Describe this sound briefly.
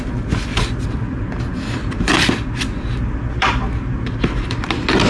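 A serrated knife slitting the seal of a cardboard box and the flaps being worked open: a run of sharp scrapes and cardboard clicks.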